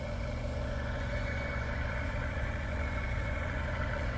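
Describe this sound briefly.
A heavy-equipment engine running at a steady idle, with a constant low hum and a few steady higher tones.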